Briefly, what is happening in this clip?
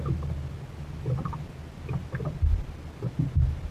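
Sun Dolphin kayak on the water: irregular knocks and small splashes of the paddle and water against the plastic hull, over a low steady rumble.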